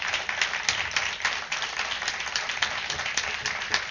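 An audience applauding: many hands clapping in a steady, dense run.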